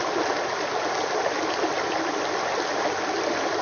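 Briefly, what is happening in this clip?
Shallow, rocky brook running over stones and small riffles: a steady, even rush of water.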